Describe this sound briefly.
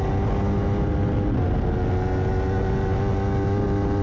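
Sport motorcycle engine pulling hard at high revs, heard onboard with wind rush.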